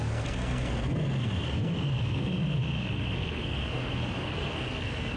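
Porsche 991 GT3's flat-six engine running at low revs as the car pulls away slowly, its note rising and falling a little about a second in.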